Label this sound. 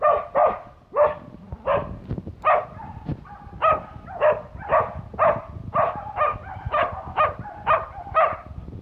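dog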